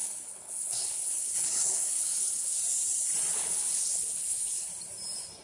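A loud, steady, high hiss that briefly breaks off under half a second in, over a low, uneven rumble of factory machinery.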